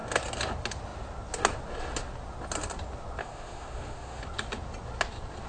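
Irregular light clicks and taps of a Dura-Tech stainless steel chimney pipe section being worked down onto the joint, metal knocking and catching on metal as it is seated.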